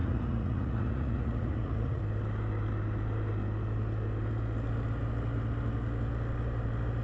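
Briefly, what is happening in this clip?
ATV engine running steadily under way, its pitch rising and falling a little with the throttle.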